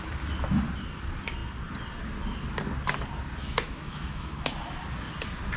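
Small kitchen knife cutting through a bunch of spring onions held in the hand, each stroke a crisp click, coming irregularly, several close together at the start and then about one a second.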